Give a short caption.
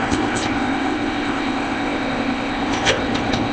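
Electric chimney blower, a 12-volt car heater motor with a fan, running steadily to draw up the newly lit charcoal fire in the firebox.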